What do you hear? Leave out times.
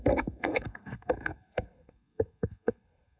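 Light knocks and clicks of things being handled.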